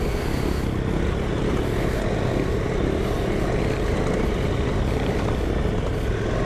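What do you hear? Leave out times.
Motorcycle engine running under way on a dirt track, with wind rumble on the helmet microphone.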